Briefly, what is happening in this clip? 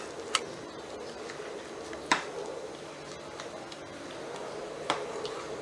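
Metal spoon stirring a wet gram-flour batter in a plastic bowl, with four sharp clicks of the spoon against the bowl.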